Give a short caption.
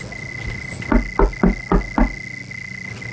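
A door thuds shut.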